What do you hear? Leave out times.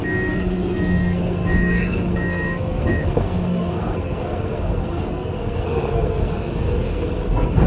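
Komatsu PC210LC excavator's diesel engine running under working load.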